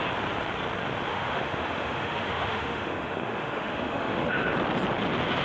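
Wind rushing over the camera microphone in flight under a tandem paraglider, a steady rush that grows louder about four seconds in.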